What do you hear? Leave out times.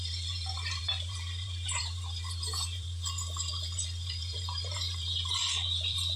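Wooden spatula knocking and scraping against an aluminium pot as chicken pieces are stirred and turned, with light sizzling from the pan. A steady low hum runs underneath.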